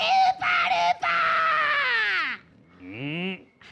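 A woman shrieking a comedy one-shot gag into a microphone, high-pitched and unintelligible: two short shouts, then one long held cry that drops in pitch at its end, and a shorter, lower call about three seconds in.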